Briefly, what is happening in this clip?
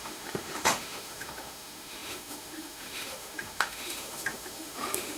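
A tap turned by hand in a tap handle, cutting threads in a drilled hole in aluminum plate: faint, uneven scraping and creaking.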